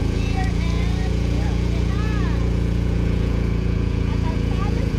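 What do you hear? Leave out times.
Multi-passenger shuttle cart's motor running steadily.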